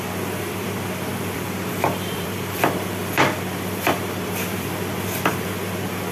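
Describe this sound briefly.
Kitchen knife chopping snake gourd on a wooden cutting board: about seven separate knocks of the blade through the gourd onto the board, unevenly spaced.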